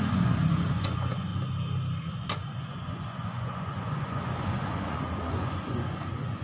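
Steady low machine hum, with two sharp metallic clicks about one and two and a half seconds in as a socket and extension are worked on the rear engine-mount bolt.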